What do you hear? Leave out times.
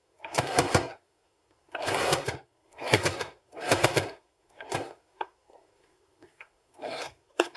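Electric home sewing machine stitching through folded fabric in short start-stop runs.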